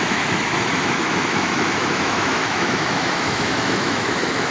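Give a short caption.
Steady, unbroken rushing of a tall waterfall plunging into a rock pool.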